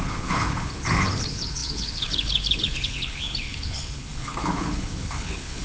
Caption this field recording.
ambience between two blocks of buildings. nothing special happened, which is nice sometimes. (SD702 DPA4060)